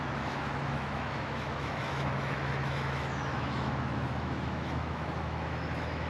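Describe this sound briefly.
Motor vehicle engine running nearby over a steady rush of road traffic noise.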